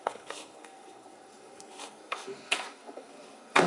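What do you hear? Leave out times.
Kitchen clatter while cooking breakfast: many small clinks and taps of utensils against a pan and a plate.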